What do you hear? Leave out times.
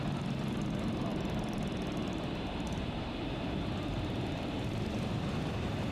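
Steady jet engine noise from airliners landing.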